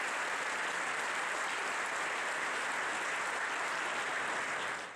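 Large crowd applauding, a dense steady clapping that cuts off abruptly near the end.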